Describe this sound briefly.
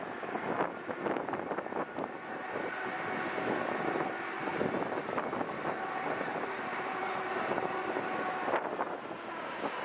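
Four-engined Boeing 747 jet airliner on final approach.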